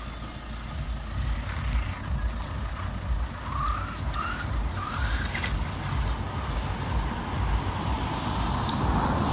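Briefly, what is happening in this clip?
WLtoys 12428 electric RC truck driving over grass and dirt, its motor and gearbox whining with short revs that rise in pitch.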